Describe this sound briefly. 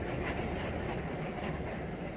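Steady engine and road noise inside the cabin of a moving bus.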